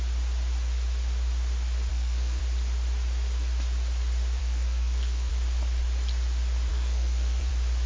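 Steady low electrical hum with an even hiss from the recording chain, with a few faint clicks about two-thirds of the way through.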